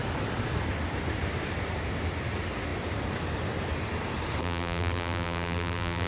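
Steady rushing of water pouring through a dam spillway into a rocky creek.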